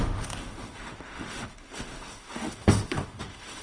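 Items being handled in a cardboard box: a reusable shopping bag rustling and things knocking against the box and table, with a sharp knock about three seconds in and more knocks near the end.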